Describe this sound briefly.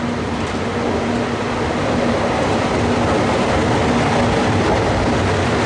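E956 ALFA-X Shinkansen test train rolling along a station platform track: a steady rumble of wheels and running gear with a motor whine that slowly rises in pitch.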